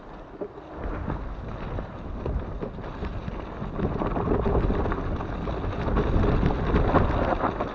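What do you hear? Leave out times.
Mountain bike descending a wet, muddy forest singletrack: wind rushing over the camera microphone.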